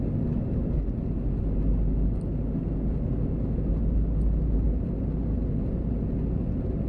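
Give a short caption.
Airbus A320 cabin noise: a steady low rumble from the jet engines and airframe.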